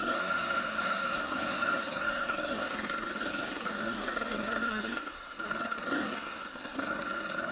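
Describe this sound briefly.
Two-stroke dirt bike engine being ridden hard, its pitch rising and falling as the throttle is worked, with a steady high whine underneath. The engine note drops away briefly a few times as the throttle is shut.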